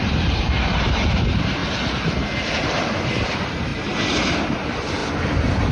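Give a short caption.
Airbus A321 jet airliner on final approach with its gear down, its engines making a steady rushing jet noise.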